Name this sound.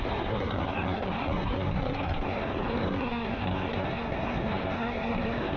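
light aircraft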